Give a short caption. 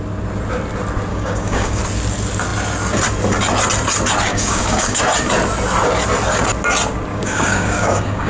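A metal spoon stirring and scraping through thick gravy in a pan, with irregular clinks of spoon on pan, as ground coconut paste is mixed into the curry.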